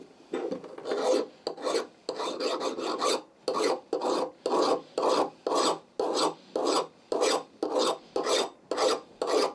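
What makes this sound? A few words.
file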